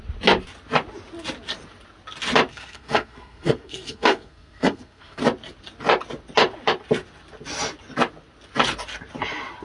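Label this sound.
knife cutting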